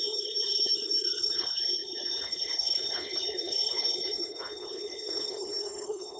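Steady high-pitched trilling of night insects over a lower, finely pulsing chorus, with a few faint clicks.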